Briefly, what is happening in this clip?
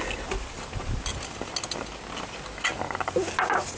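Hand scrubbing and scraping on the rusty underbody of a Mazda MX-5 NBFL, to clean off dirt and rust before anti-rust treatment.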